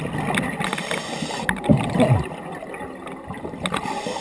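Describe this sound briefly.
Scuba diver's regulator breathing underwater.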